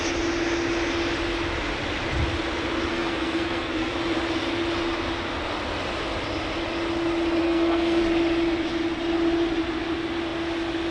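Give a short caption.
Boeing 787-9 airliner taxiing past with its twin turbofan engines at taxi power: a steady engine drone with one strong held tone.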